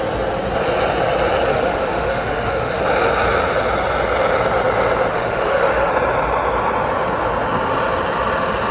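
Model diesel switcher and its flatcars rolling along layout track, a steady, even rumble.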